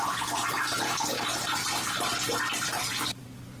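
Water running in a steady rushing stream, cutting off abruptly about three seconds in.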